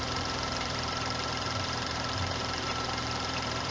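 BMW N55 turbocharged straight-six idling steadily, heard close at its serpentine belt drive, with a thin steady whine over the idle. The owner takes the belt tensioner, which moves around while the engine runs, for worn and due for replacement.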